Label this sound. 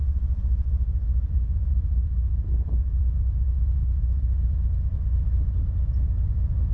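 freight train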